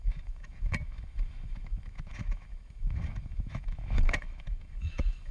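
Handling noise of a cast with a fishing rod and reel: sharp clicks about half a second in and again near the end, and a loud rustle of a shirt brushing against the camera about three and a half seconds in.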